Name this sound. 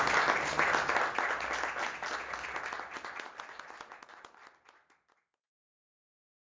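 applause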